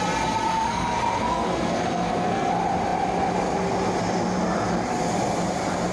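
A BART train running through the station with a loud, steady rumble. The traction motors give a whine that rises in pitch over the first couple of seconds, as when the train accelerates, and a second, steadier whine follows.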